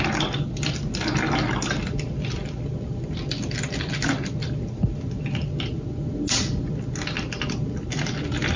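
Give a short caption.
Sugar-water solution trickling slowly from a glass through a plastic funnel into a plastic water bottle, faint.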